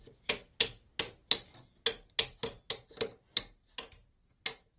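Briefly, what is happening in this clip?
Hammer striking the head of a steel carriage bolt, driving it through drilled holes in a 2x4 leg and side rail.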